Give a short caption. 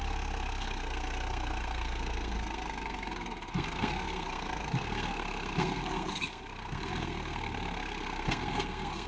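Swaraj 843 XM tractor's three-cylinder diesel engine running steadily under load, hauling a sand-laden trailer through deep sand.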